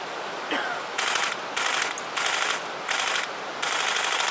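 M41 electric airsoft gun (AEG) firing on full auto in five short bursts, each a rapid rattle of shots, the last the longest.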